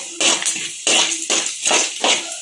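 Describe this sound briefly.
Mustard seeds and chana dal crackling and popping in hot oil in a kadai.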